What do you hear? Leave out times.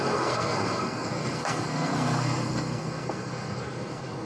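Rumble of a passing motor vehicle, swelling and fading.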